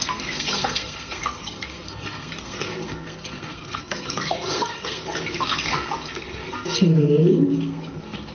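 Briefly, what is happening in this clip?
Tap water running into a bathroom sink, splashing irregularly as water is scooped onto the face by hand to rinse off a facial exfoliant.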